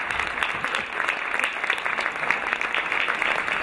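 Lecture audience applauding: many hands clapping in a steady, dense patter.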